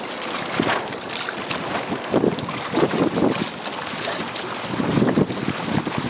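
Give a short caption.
Wind buffeting the microphone over the rush and splash of choppy water against the hull of a Hobie Tandem Island sailing kayak under way under sail.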